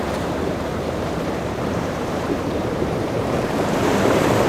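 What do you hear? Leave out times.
Powerboat engines running loudly.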